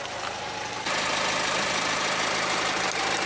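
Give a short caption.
Car engine idling while a tyre rolls slowly over plastic toys, with short clusters of sharp cracking and crunching several times as they break under the wheel.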